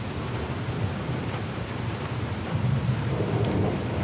Warwick Blvd, Kansas City, MO, USA - KCMO afternoon thunderstorm
28 August 2018